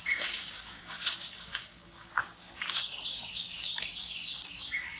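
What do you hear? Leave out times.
Birds chirping.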